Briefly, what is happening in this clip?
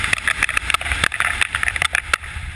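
Wind rushing and buffeting hard over the camera microphone as a parachute canopy swoops in fast to land, with sharp crackles from the gusts.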